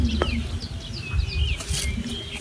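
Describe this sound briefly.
Small birds chirping: many short, high calls scattered through the whole stretch, over a faint low rumble and a few sharp clicks.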